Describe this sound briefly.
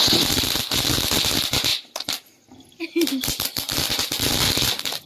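Ground fountain firework spraying sparks, with a steady hiss and dense crackling. The spray comes in two spells.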